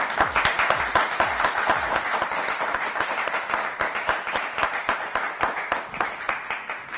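A group of people applauding, thick clapping that slowly dies down toward the end.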